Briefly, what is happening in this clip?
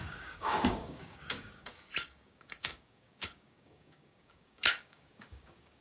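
Someone moving about inside a small wooden shed.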